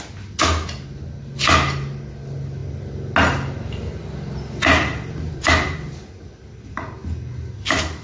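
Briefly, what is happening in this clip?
Kitchen knife slicing raw sweet potato into sticks on a thick round wooden chopping board.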